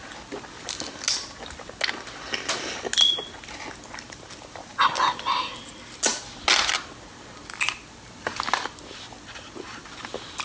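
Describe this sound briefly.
Irregular cracks and crunches of seafood shells being broken and peeled by hand, with chewing.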